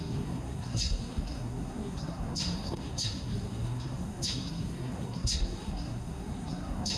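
Small birds calling at first light: about seven sharp, high chip notes at irregular intervals, with fainter short calls between them, over a faint low steady hum.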